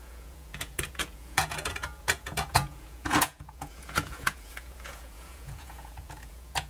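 Sharp plastic clicks and knocks from handling a Sony D-142CK Discman portable CD player: a quick flurry as the lid is shut, then a few single clicks as the player is picked up.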